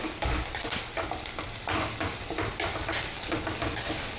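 Onions, garlic, green chillies and curry leaves sizzling as they fry in oil in a small pan, stirred with a wooden spatula whose strokes make short scrapes and taps against the pan.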